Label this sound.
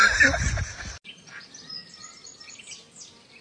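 birds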